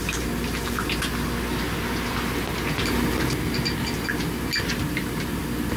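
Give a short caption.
A cat crunching Canagan dry kibble from a small dish: short, irregular crunches and clicks over a steady low room hum.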